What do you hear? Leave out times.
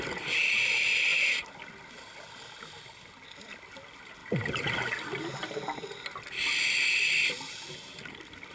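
Scuba diver breathing through a regulator underwater.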